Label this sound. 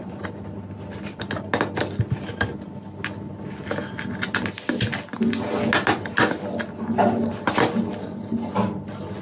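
handling noise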